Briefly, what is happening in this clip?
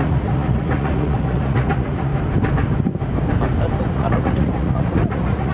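A large engine running steadily: a continuous low drone with a faint constant higher tone over it.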